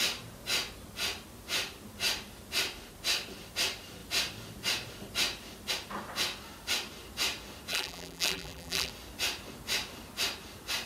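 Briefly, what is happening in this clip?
Kapalabhati pranayama breathing.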